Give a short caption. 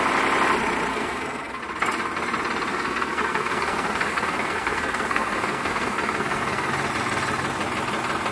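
Three-cylinder diesel engine of a Sonalika DI-35 tractor running.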